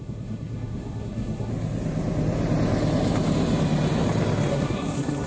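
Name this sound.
train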